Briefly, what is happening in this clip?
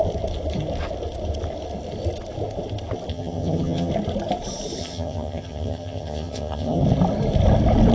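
Scuba diver breathing through a regulator underwater.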